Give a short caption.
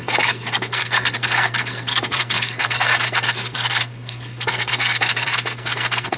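Felt-tip marker scratching across card stock in short, irregular strokes as a note is handwritten, over a steady low hum.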